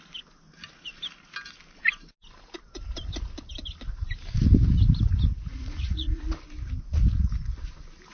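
Chickens making short high calls while pecking at scattered maize kernels, with light clicks from the pecking. From about two and a half seconds in, a heavy low rumble sets in under the calls and is loudest around the middle and again near the end.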